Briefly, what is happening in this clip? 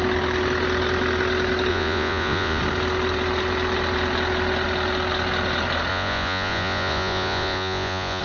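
Scania R500 tractor unit's V8 diesel engine idling steadily.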